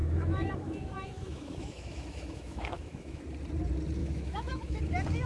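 Small boat's engine running steadily with a low rumble, with people talking briefly over it.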